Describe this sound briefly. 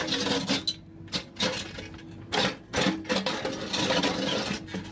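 A 450 mm rock-toothed auger grinding and cutting through a concrete slab.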